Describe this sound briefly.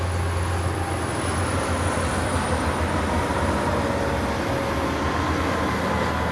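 Semi-trailer trucks approaching and passing on a highway.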